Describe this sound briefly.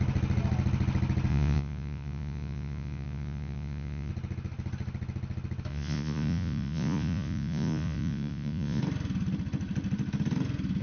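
Mini bike engines running.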